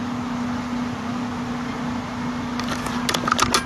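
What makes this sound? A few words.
air rifle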